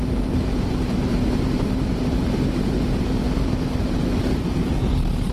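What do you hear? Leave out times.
Motorcycle riding at freeway speed: a steady rush of wind over a helmet-mounted microphone, with the 2008 Yamaha YZF-R6's inline-four engine running at a steady speed underneath.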